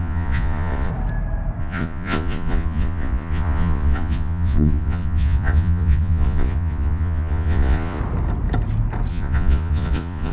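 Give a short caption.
Metal wheel bolts clicking and clinking as they are fitted and threaded by hand into a car's front wheel hub.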